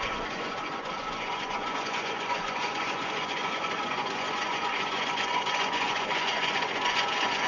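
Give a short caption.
Steam traction engines on the move.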